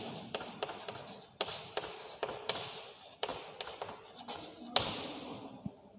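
Chalk writing on a chalkboard: a string of short taps and scratches as the words are written, with a sharper tap about four and a half seconds in.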